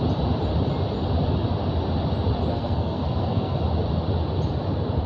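Forest ambience: a steady, even rushing noise with a few faint, short, high bird chirps scattered through it.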